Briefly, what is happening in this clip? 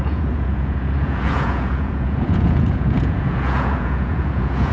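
Car driving, heard from inside the cabin: a steady low engine and road rumble.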